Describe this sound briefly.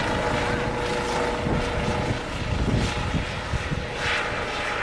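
Eurocopter EC135 police helicopter lifting off and climbing away at take-off power. Its turbines give a steady whine over the beat of the main rotor.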